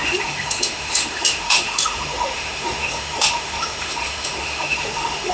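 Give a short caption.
Close-up eating sounds.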